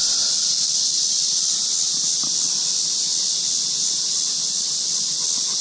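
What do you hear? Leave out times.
A steady, high-pitched drone of summer insects in the streamside trees, unbroken throughout, with a few faint clicks.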